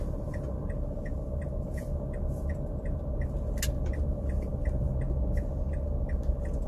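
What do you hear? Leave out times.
Inside a car moving slowly at low engine speed: a steady low engine and road rumble.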